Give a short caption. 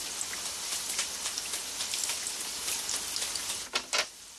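Rain falling steadily, with a few sharper drop splashes.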